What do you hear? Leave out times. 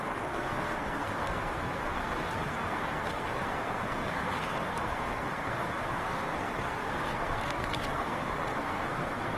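Shallow mountain river rushing over stones: a steady, unbroken noise of running water.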